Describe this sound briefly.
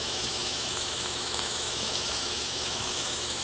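Beef pieces frying in butter in a hot pan, a faint, steady sizzle, with a few faint ticks as more pieces are laid in.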